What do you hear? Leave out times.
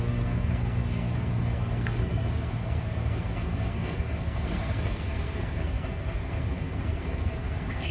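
Steady low rumble of a motor vehicle.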